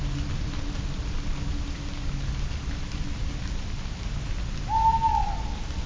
Unnamed Road, Malton, UK - tawny owl calls ...
tawny owl calls ... SASS on tripod ... bird calls ... little owl ... back ground noise ... rustling leaves ... taken from extended recording ...